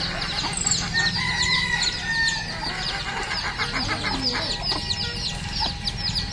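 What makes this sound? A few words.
chicken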